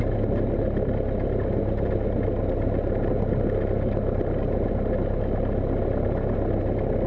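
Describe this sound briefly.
Cessna 172's piston engine and propeller running at low taxi power, heard inside the cockpit as a steady drone.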